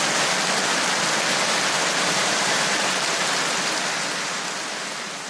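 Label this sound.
hiss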